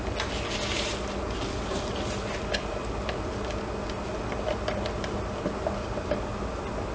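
Small plastic soap-making tools handled over a wooden loaf mold: a short scrape about half a second in, then scattered light clicks and taps as a plastic scraper and spatula knock against each other and the mold while soap is cleaned off them. A steady low hum runs underneath.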